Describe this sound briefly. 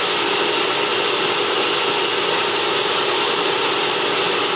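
Table-mounted router running steadily at full speed.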